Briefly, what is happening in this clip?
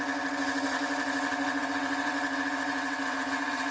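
Homemade high-speed spindle on a CNC router milling 7075 aluminium with a small end mill: a steady machine whine of several tones over cutting noise.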